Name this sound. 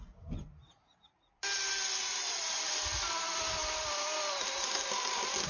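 chainsaw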